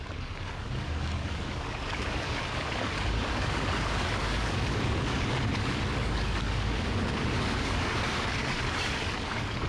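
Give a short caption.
An off-road vehicle's engine runs with a low, steady rumble as it drives a rough dirt trail.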